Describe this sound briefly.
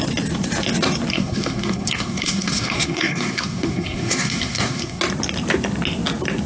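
Close-miked eating of soft chilled dessert off a wooden spoon: wet chewing with many small sticky clicks and lip smacks.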